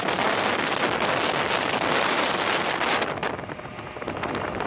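Wind rushing and buffeting the microphone on a moving scooter, in gusts. It eases for about a second roughly two-thirds of the way through, then picks up again.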